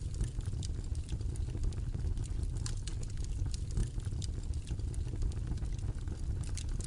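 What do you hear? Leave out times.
Wood logs burning in an open fireplace: a steady low rush of flame with frequent irregular sharp crackles and pops.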